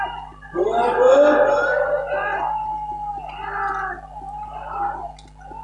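High-pitched shouts and long calls from several people at once, loudest about half a second in, then trailing off in shorter calls toward the end.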